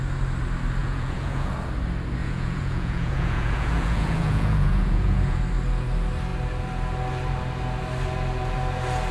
lippstadt, cappelstraße, at traffic sign
a blind woman at a traffic sign, waiting then crossing the street while talking about her disease
soundmap nrw - social ambiences and topographic field recordings
Lippstadt, Germany